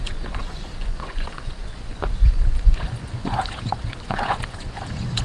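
Hands squishing and slapping raw chicken pieces as they are mixed with garlic and seasoning: irregular wet squelches and small clicks.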